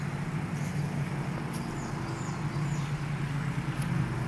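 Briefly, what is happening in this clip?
A few faint bird chirps come and go over a steady low hum.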